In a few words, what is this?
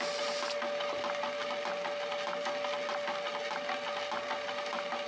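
spray can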